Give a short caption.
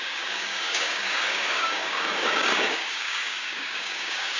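Tank cars of a CN manifest freight train rolling past: a steady rushing hiss of steel wheels on rail, with irregular clacks as the wheels cross rail joints.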